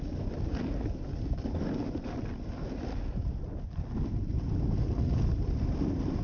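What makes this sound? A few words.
wind noise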